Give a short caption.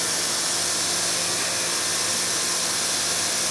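Prototype electric pressure washer running under load: a steady hiss of water spraying, over a low, even hum from its induction motor and pump. The machine is drawing about 15 amps.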